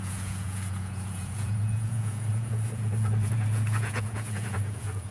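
A dog panting close by, in quick rhythmic breaths that grow plainest a little past halfway, over a steady low hum and a steady high-pitched buzz.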